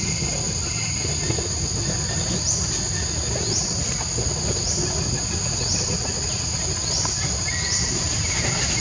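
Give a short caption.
Insect chorus: a steady high-pitched buzzing.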